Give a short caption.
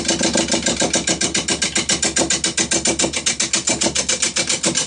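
A bowl gouge cutting into an uneven, spinning honey locust blank on a wood lathe at about 470 rpm. The cut is a fast, even run of knocks, an interrupted cut on the out-of-round wood.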